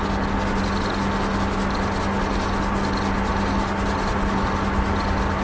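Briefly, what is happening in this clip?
Domestic cat purring steadily, close up, while being stroked.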